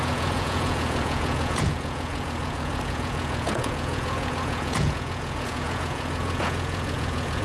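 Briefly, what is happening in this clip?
A vehicle engine running with a steady low hum, broken by a few sharp single knocks.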